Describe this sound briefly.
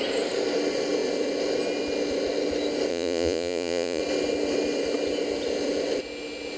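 Electric-driven hydraulic pump of a scale RC Liebherr 970 SME excavator running with a steady whine.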